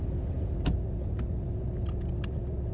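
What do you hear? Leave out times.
Concrete mixer truck's diesel engine running with a steady low rumble, with scattered sharp clicks and rattles.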